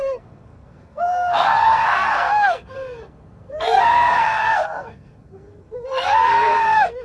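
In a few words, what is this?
man wailing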